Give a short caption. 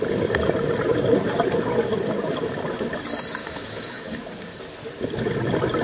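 Scuba diver breathing through a regulator underwater.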